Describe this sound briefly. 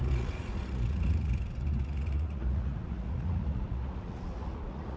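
Uneven low rumble of wind and road noise on a moving camera's microphone, with a few sharp knocks and rattles.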